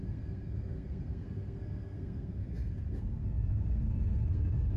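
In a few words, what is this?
airliner cabin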